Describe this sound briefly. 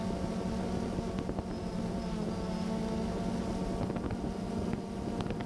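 Multirotor drone's motors and propellers buzzing steadily, heard from the camera on board: a loud hum with a ladder of higher tones over a rush of wind.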